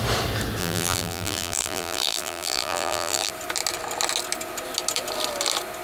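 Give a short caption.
Small screwdriver backing out the tiny screws of a Dell Inspiron 15 5578 laptop's bottom panel.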